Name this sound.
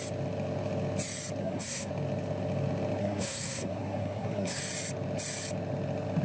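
paint sprayer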